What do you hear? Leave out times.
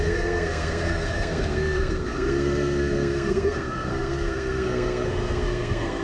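Yamaha YZ250 two-stroke dirt bike engine ridden hard, its pitch rising and falling over and over as the throttle is opened and closed through the jump line, heard from on the bike.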